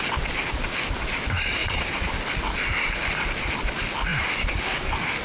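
Footfalls of someone running on grass, dull thuds two or three a second, with heavy breathing close to the microphone.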